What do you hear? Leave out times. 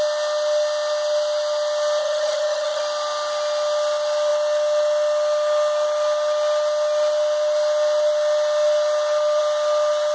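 Makita trim router on a CNC machine running with a steady high whine while its bit routes out letters in a wooden board.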